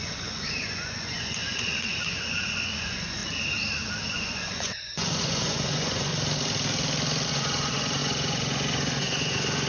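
Outdoor ambience: a steady low hum that gets louder after an abrupt cut about halfway through, with a faint high buzz over it.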